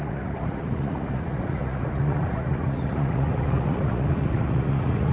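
Yamaha outboard motor running at slow idle speed: a steady low engine hum that grows a little louder partway through.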